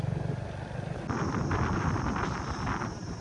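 Motorcycle engine running steadily as the bike is ridden along a road. About a second in, a thin steady high-pitched whine joins it.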